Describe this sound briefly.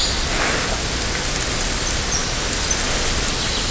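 Small songbirds singing short, high trilled phrases again and again over a steady faint hiss, with a few brief snaps or rustles.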